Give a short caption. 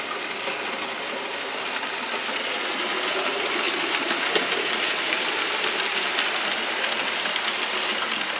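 Bachmann OO gauge USA S100 0-6-0T model locomotive and its coaches running on a model railway track: a steady motor whirr and wheel rumble with faint clicking over the rail joints.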